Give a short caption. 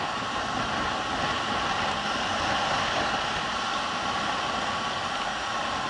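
Riding sound of a Yamaha NMAX 155 scooter's single-cylinder four-stroke engine running steadily at street speed, mixed with road and wind noise on the rider's camera.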